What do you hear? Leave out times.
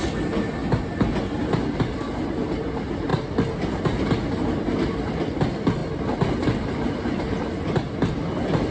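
Hankyu 7300-series electric train pulling out over pointwork, its wheels clacking over the rail joints and crossings in a run of sharp clicks above a steady rumble.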